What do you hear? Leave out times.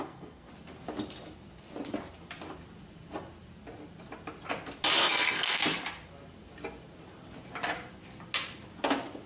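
Plastic clicks, knocks and rattles from the casing of an HP Deskjet F2410 all-in-one printer as it is handled and taken apart by hand.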